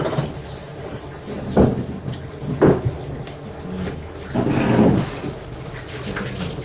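Tableware knocking on a table: two sharp knocks about a second apart, with a rapid, high-pitched pulsing chirp in the background at about four pulses a second.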